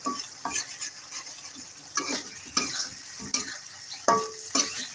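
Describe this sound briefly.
Metal spatula scraping and knocking against a wok while salted fish with chilies and tomato stir-fries, over a steady sizzle of hot oil.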